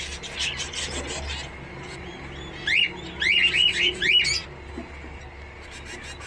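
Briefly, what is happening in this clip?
Zebra finches calling: short, repeated chirps in quick bursts, with brief pauses between the bursts.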